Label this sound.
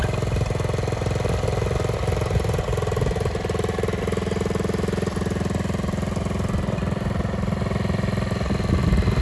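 motorcycle engine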